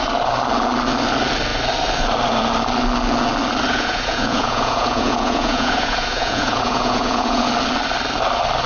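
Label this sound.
drill mixer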